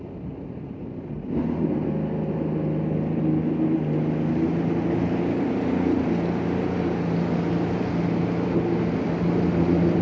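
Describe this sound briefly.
Sea-Doo personal watercraft engine running under way and picking up speed in steps.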